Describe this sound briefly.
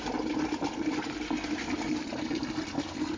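Thetford iNDUS motorhome waste-water system discharging its tanks: water gushing from the outlet handle into a drain grate.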